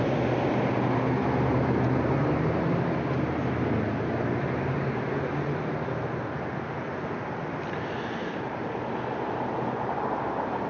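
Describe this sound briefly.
Steady vehicle and traffic noise.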